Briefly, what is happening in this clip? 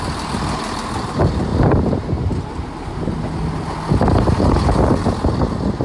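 ScotRail Class 170 Turbostar diesel multiple unit running in along the platform.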